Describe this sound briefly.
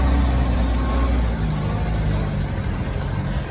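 Diesel engine of a truck loaded with sugarcane, running slowly under load.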